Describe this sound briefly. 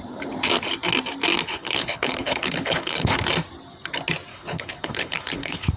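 Sandpaper rubbing in short, uneven strokes on the broken plastic outlet neck of a Maruti Alto radiator, roughening it for gluing.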